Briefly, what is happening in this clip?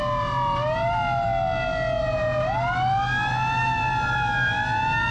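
Fire engine sirens over a steady low engine drone.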